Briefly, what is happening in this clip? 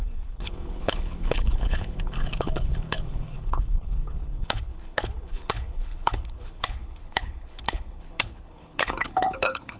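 Hatchet splitting firewood into kindling on a wooden chopping block.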